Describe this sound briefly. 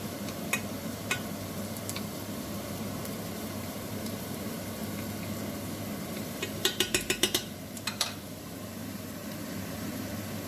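Grated carrot and chopped onion sizzling in oil in a nonstick frying pan while being stirred with a wooden spatula. A few scattered knocks.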